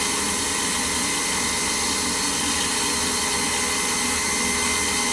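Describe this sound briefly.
Ringmaker CNC jewelry milling machine's high-speed spindles cutting a ring: a steady whine over a hiss.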